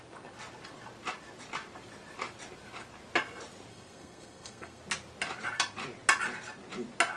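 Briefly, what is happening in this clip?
Metal spoon clinking and scraping against a bowl while eating.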